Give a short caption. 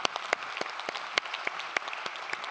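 Audience applauding: a dense patter of hand claps.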